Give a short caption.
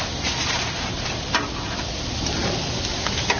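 Seafood sizzling on hot grill grates, a steady hiss, with scattered clicks and taps of metal tongs against the grate and pans as the food is handled.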